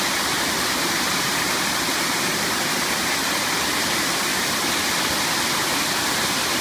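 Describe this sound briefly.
Water pouring down a stepped stone waterfall.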